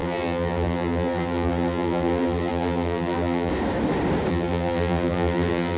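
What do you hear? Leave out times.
CPTM Série 4400 electric multiple unit running, its motor sound over a steady rumble of wheels on rails with clickety-clack.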